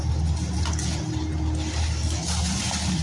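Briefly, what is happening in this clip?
A steady low mechanical hum runs throughout, with soft crinkling of plastic grocery-bag strips as they are tied around a young tree's stem.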